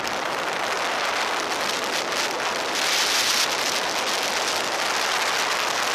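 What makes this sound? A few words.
motorcycle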